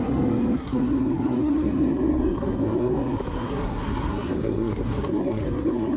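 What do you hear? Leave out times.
Beta Xtrainer two-stroke dirt bike engine running hard on a trail ride, its pitch rising and falling over and over as the throttle is opened and rolled off.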